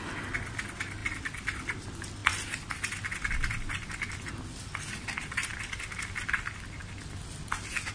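A stirring stick scraping and clicking against a mixing cup as pigment powder is stirred into epoxy resin: a faint, irregular run of quick small clicks and scrapes.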